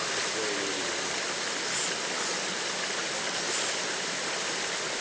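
Fast-running water of a spring-fed creek, running steadily with an even rushing hiss.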